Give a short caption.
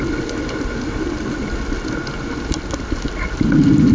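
Scuba diver's exhaled bubbles from the regulator underwater: a quieter stretch.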